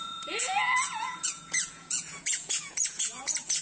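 A toddler's squeaker shoes squeak in a quick run of short chirps as she walks, about five or six a second in the second half. Earlier, a child's brief voice and a steady high tone are heard.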